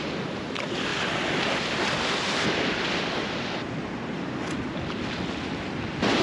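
Surf washing in and breaking, with wind on the microphone; a single short click about half a second in, and the noise steps up louder near the end.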